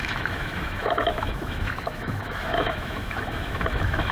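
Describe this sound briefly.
Choppy lake water lapping and splashing against a kayak's hull, a steady wash with occasional sharper splashes.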